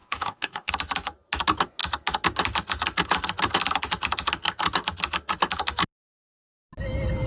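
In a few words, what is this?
beep, keyboard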